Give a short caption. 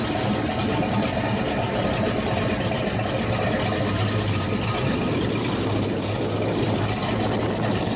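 1968 Dodge Dart GTS's V8 engine running through its dual exhaust, idling and moving at low speed with steady engine note.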